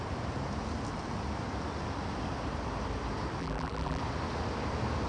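Steady low rumble of road traffic, cars and a truck driving across a bridge, with a slight swell in the rumble near the end.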